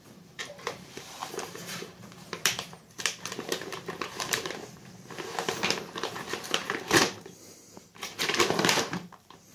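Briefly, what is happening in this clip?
Scissors snipping through the top of a plastic-foil pet-food bag in a run of irregular sharp cuts, with the packaging crinkling.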